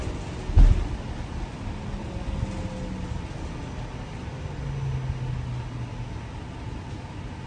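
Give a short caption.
Low cabin rumble inside a BYD/Alexander Dennis Enviro400EV battery-electric double-decker bus.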